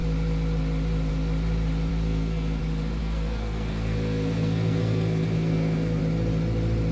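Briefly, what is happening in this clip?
Kawasaki Z1000's inline-four engine idling steadily through a Hurricane Evolution aftermarket exhaust, very loud, warming up after the first start of the day with no revving.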